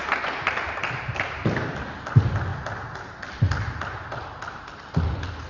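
Sharp clicks of a table tennis ball struck back and forth over the table, mixed with rhythmic clapping from the crowd, and a few low thuds in the second half.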